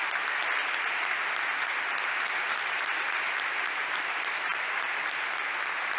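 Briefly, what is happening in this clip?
An audience applauding at the close of a speech.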